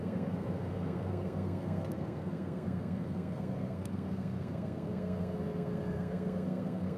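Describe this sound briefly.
Dipper dredge's machinery running with a steady, deep mechanical hum while it works its bucket.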